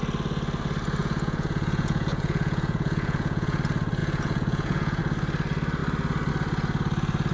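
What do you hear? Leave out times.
Small gasoline engine of a Norwood LM29 portable band sawmill, just pull-started and running steadily.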